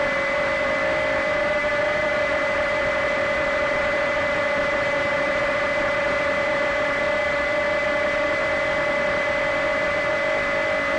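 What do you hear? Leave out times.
Walkera QR Ladybird V2 micro quadcopter's motors and propellers whining steadily in flight, heard up close from the keychain camera riding on the craft. The pitch holds level, with small wavers now and then.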